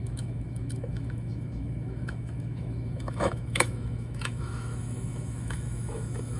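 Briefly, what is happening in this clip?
Steady low electrical hum with a few faint small clicks.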